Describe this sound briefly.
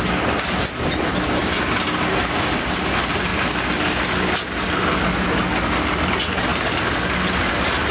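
Construction site hoist cage travelling on the outside of a tower, its drive running with a loud, steady mechanical noise and a low hum.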